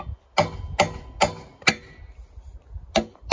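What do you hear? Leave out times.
Hammer blows on the cast-iron block of a DT-20 tractor engine, at the glued-on cover plate over a frost crack.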